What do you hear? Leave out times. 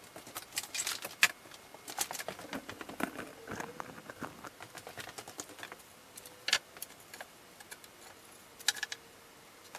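Workshop handling noise during a table-base glue-up: metal bar clamps and hand tools clattering and wooden parts knocking, in many short, irregular bursts.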